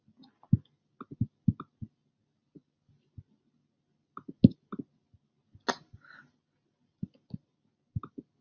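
Computer mouse clicking, single and in quick pairs at an irregular pace, with one louder, sharper click about six seconds in.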